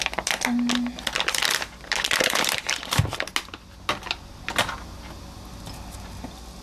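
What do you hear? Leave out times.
A kitchen knife cutting peeled figs on a wooden board: scattered single knocks and clicks of the blade and the fruit being handled.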